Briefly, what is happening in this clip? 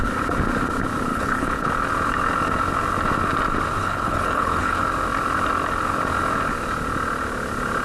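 GasGas EC300 two-stroke enduro bike engine running at a steady pitch while riding, faint and muffled, with a few sharp knocks from the bike over the trail.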